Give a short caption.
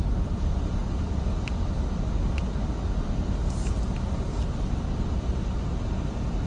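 Freight cars rolling past: a steady low rumble of steel wheels on rail, with scattered short clicks and light squeaks from the running gear.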